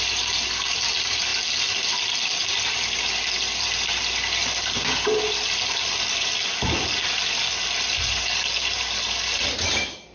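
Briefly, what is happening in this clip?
Kitchen tap running into the sink while dishes are washed by hand, with occasional clinks and knocks of dishes.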